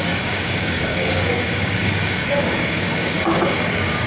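Steady hiss of hot cooking oil in an iron karahi on a gas burner as battered eggplant slices go in to fry, with a short double knock about three seconds in.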